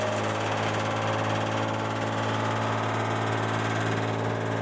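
Engine running at a steady speed with a constant low hum, driving a wood and cotton-stalk cutting machine.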